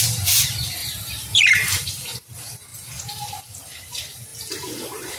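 A budgerigar gives a single short chirp that falls in pitch about one and a half seconds in, after two brief hissy sounds at the start.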